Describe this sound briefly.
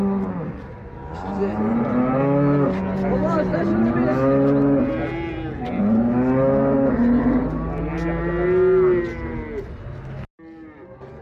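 Cattle mooing over and over: a string of long calls, each rising and falling in pitch, following close on one another.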